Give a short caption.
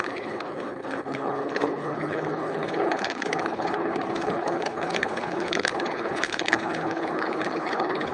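Porsche Boxster S (987) mid-mounted flat-six heard from inside the cabin, running at part throttle.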